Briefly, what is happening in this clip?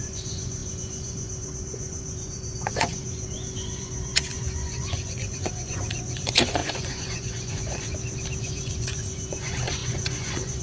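Steady high-pitched insect chirring, like crickets, over a faint steady low hum. Three sharp loud clicks stand out.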